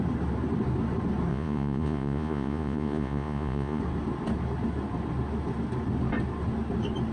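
Steady low rumble, with a few faint ticks and light scraping as a pointed tool carves leaf patterns into a leather-hard clay water cooler.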